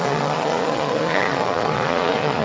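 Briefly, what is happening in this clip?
Two drag race cars, a Fox-body Mustang and its opponent, idle steadily at the starting line.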